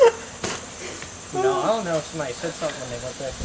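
Steady high-pitched chirring of crickets, with people's voices talking in short stretches and a single sharp click about half a second in.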